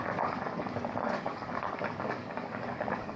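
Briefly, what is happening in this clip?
Pot of chilacayote squash and corn kernels in sugared water at a rolling boil, bubbling with many small irregular pops.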